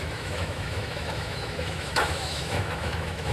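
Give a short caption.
Small Orenstein & Koppel 0-8-0T narrow-gauge steam tank locomotive working its train: a steady rumble with steam hissing and irregular knocks and clanks.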